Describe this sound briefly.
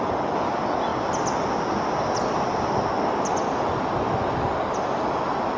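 Outdoor ambience.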